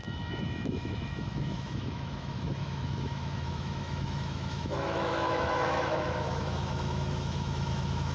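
Canadian Pacific diesel freight locomotive approaching, its low rumble growing slightly louder. About four and a half seconds in, its air horn sounds a chord blast of about two seconds that fades away.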